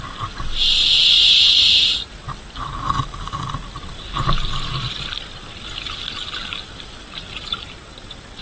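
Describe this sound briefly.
Scuba diver breathing through a regulator underwater.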